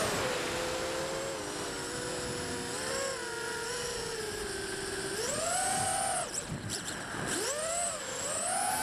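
FPV racing quadcopter's brushless motors whining, heard through its onboard camera with wind rush. The pitch sags and rises with the throttle. About six and a half seconds in it dives steeply and stutters as the throttle is chopped, then climbs back to a high, steady whine.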